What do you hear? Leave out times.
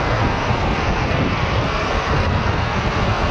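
Steady wind rush over the camera microphone, mixed with the rolling roar of an unpowered drift trike's wheels on asphalt during a fast downhill run.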